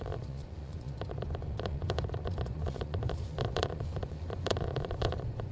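Car cabin noise while driving: a steady low rumble of road and engine, with short bursts of rattling clicks a few times.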